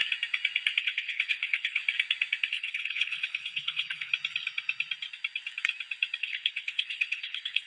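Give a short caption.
Chorus of frogs calling: a fast, even pulsing trill that keeps on without a break.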